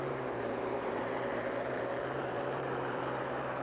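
Farm stock diesel tractor pulling a weight-transfer sled under full load, its engine running hard with a steady, heavy drone.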